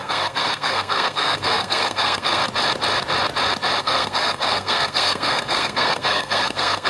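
SB11 spirit box sweeping through radio stations: a steady, rapid chopping of static at about four or five pulses a second.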